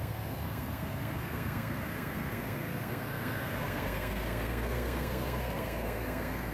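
Steady outdoor background noise with a low engine rumble from passing motor traffic, swelling about three and a half seconds in and easing off near the end.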